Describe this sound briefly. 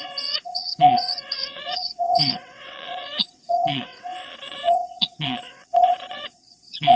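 Recorded calls of greater painted-snipe and rail mixed together.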